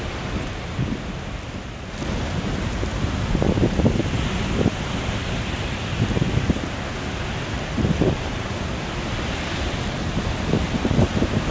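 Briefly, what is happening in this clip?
Sea waves breaking against a rock and concrete breakwater, with water spilling off its concrete step: a continuous rush of surf that swells and eases, with wind rumbling on the microphone.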